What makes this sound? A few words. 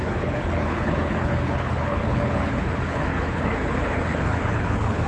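steady noise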